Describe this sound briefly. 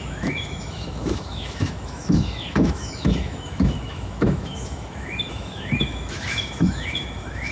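A bird sings a short rising chirp over and over.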